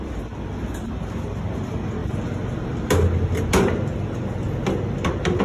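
Metal baking tray clanking against the oven as a tray of buns is handled and slid in: two sharp knocks a little past halfway, then a few lighter ones, over a steady low hum.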